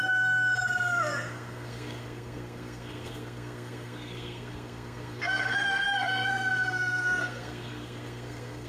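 A rooster crowing twice, each crow a long drawn-out call, the second starting about four seconds after the first ends.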